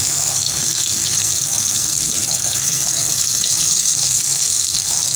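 Beef-mince chapli kabab shallow-frying in oil in a non-stick pan over a medium flame: a steady sizzling hiss with fine crackles of spitting oil.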